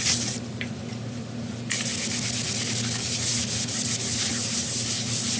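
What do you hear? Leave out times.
A Chalk Couture eraser scrubbed hard back and forth across a painted chalkboard sign, working at ghosting left by a high-pigment design.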